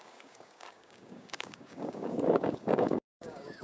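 Indistinct voices, loudest in the second half, with a few sharp clicks before them; the sound drops out for a moment near the end.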